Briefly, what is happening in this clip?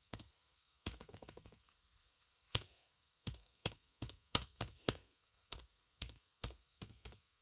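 Typing on a laptop keyboard: a run of short, irregular keystroke clicks.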